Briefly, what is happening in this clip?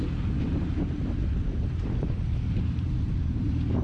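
Wind buffeting the microphone over the steady low drone of a boat engine, with water washing against the hull.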